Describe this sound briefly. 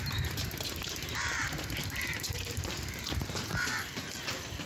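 A crow cawing a few times, harsh short calls, over the light taps of footsteps on paving.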